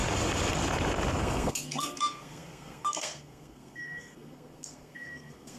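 Motorcycle riding along the road, with engine and wind noise on the microphone, stopping abruptly about one and a half seconds in. Then an ATM beeps four times: two lower beeps followed by two higher ones.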